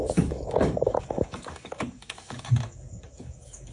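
Irregular clatter of knocks and clicks as a hand and arm work inside a top-loading washing machine's drum, busiest in the first second and a half.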